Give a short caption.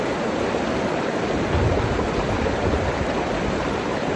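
River rapids rushing over boulders.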